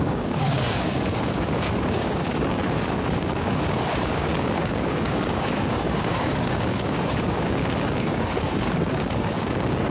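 Loud, steady rush of wind and wheel-on-rail noise from a moving train as an oncoming train passes close on the next track: a diesel locomotive, then its passenger coaches rushing by. A brief brighter swell comes about half a second in as the locomotive goes past.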